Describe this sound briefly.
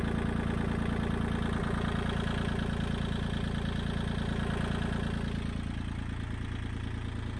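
Kubota L2501 compact tractor's three-cylinder diesel engine idling steadily.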